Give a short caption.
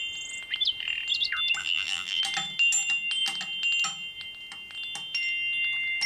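Wind chimes ringing, several tones held and overlapping, with short bird chirps scattered between them.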